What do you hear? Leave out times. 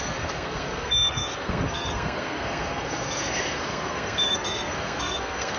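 Steady outdoor noise of wind and rustling branches as a man climbs a tree.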